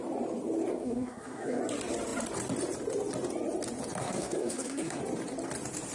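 Many domestic pigeons cooing at once in a small enclosed loft, a dense overlapping chorus of low coos, with a few short flutters of wings.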